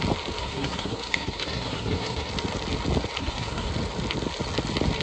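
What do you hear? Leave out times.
Bicycle rolling along a crushed-gravel trail: a steady low rumble from the tyres on the gravel, with frequent small rattles and knocks from the bike and a faint steady hum underneath.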